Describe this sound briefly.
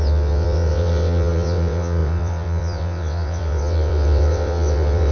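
The engine of farm machinery running steadily out of sight, a low drone that swells and eases in loudness, with many birds chirping over it.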